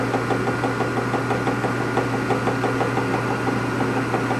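Machine tool running in a machine shop, a steady hum with a fast, even ticking, while a part for a flywheel truing tool is machined.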